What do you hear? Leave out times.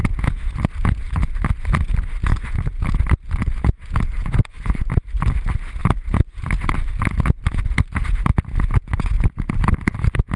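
Wind buffeting a camera mounted on a horse's tack, with a rapid, irregular string of knocks and rattles as the horse moves under the rider.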